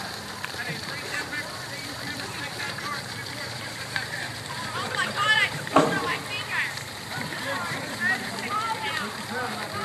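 Distant children's voices shouting and calling out over a steady outdoor hiss, busiest a little past the middle, with one sharp click about six seconds in.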